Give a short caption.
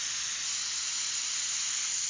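Compressed-air siphon-cup paint spray gun hissing steadily while spraying.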